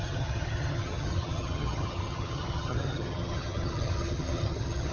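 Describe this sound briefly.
Brazing torch flame burning with a steady rushing hiss while it heats the copper refrigerant line joints at a condenser's service valves.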